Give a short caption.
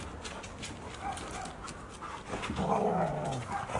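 Golden retrievers play-wrestling, with short barks, play vocalisations and panting, and scattered clicks.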